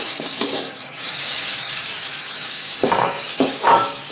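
Chicken pieces sizzling in a metal wok with spice paste, basil and spring onion, stir-fried with a metal spatula that scrapes and clinks against the pan. The sizzle hisses steadily, with a few scraping strokes at the start and a quicker run of them about three to four seconds in.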